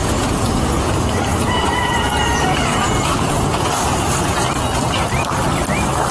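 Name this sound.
chicken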